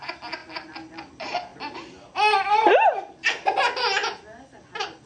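Baby laughing in repeated bursts of giggles, loudest about halfway through.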